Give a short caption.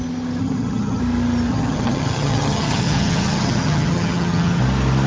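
Level crossing barriers lifting.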